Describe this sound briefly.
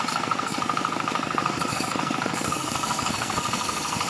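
Sawmill saw running and cutting teak planks: a loud, steady machine noise with a continuous whine. The high hiss drops away and returns a few times as the cut changes.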